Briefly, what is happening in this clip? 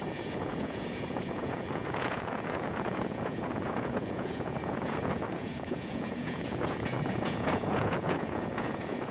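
Passenger train running on the track, its wheels clattering over rail joints and points while another train passes close alongside.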